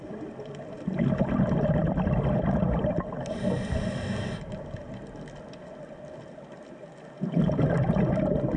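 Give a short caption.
Scuba diver breathing through a regulator underwater.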